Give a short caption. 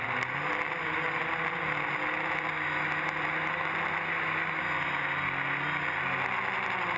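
Gaui 330X quadcopter's electric motors and propellers, heard through the GoPro mounted on the craft.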